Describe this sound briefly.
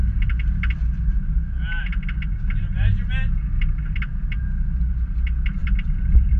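Steady low rumble of a sportfishing boat's engines running.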